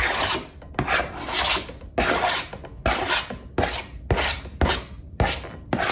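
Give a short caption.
Metal spoon scraping across a plastic cutting board, pushing sliced mango off into a bowl, in about a dozen quick repeated strokes.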